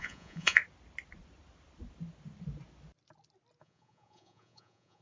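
A sharp click and soft scraping and rustling as a plastic measuring spoon scoops dry coffee grounds. The sound cuts off abruptly about two and a half seconds in, leaving near silence.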